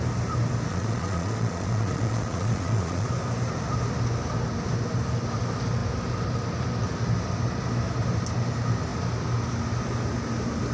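Steady mechanical hum and low rumble, unchanging throughout, with a faint higher tone over it.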